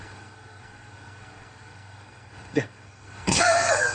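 A lull in a spoken conversation: faint steady background hiss, a brief click near the end, then a short, sharp burst of noise just before talk resumes.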